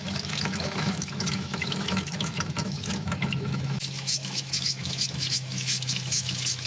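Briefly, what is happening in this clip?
Tap water running into a sink and splashing through a clogged water strainer's mesh screen as it is rinsed clean of debris.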